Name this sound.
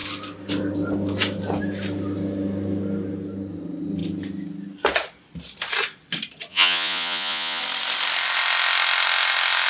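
hammer drill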